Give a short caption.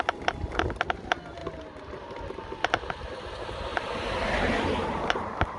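Mobility scooter's drive motor whining as it rides.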